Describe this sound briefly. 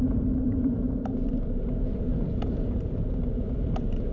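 A bicycle rolling along a paved path, heard from the bike: a loud, steady low rumble of tyres and wind noise.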